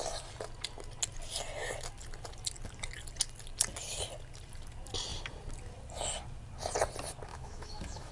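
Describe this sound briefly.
Close-up mouth sounds of a person chewing food, with irregular wet smacks and small clicks, over a steady low hum.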